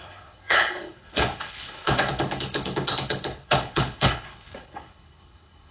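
An aluminium beer can is set down on a hard tabletop with a sharp knock about half a second in. Then comes a quick run of taps and knocks on the tabletop that lasts about three seconds.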